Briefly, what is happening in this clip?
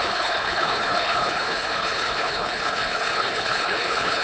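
Motorcycle engine and exhaust running under way at road speed, the pitch slowly climbing as it pulls.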